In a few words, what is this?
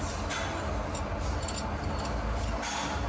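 hand tools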